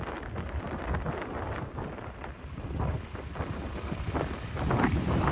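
Motorcycle riding along a road: engine rumble under wind buffeting the microphone, getting louder near the end.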